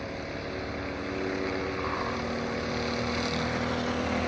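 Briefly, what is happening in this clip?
Homemade go-kart's 6.5 hp Honda-clone single-cylinder four-stroke engine, still fitted with its governor, running as the kart drives off and fades into the distance, its engine note rising and falling with speed.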